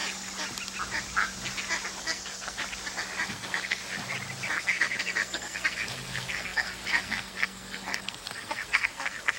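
Several ducks, white domestic ducks and mallards, quacking over and over in short calls.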